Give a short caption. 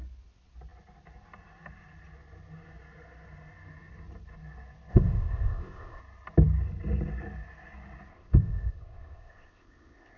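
Wooden canoe paddles stroking through calm water beside a skin-on-frame canoe.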